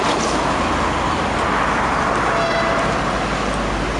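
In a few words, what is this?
diesel locomotive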